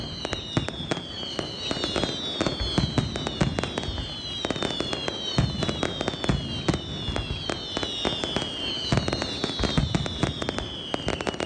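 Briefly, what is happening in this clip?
Aerial fireworks display starting suddenly: a dense, continuous barrage of bangs and crackle.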